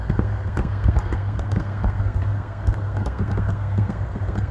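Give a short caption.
Typing on a computer keyboard: irregular, quick key clicks over a steady low hum.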